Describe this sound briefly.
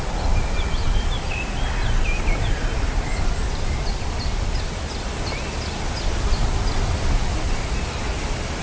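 Wind rumbling and hissing on an outdoor microphone, loud and unsteady. Faint, scattered bird calls and chirps come through it now and then.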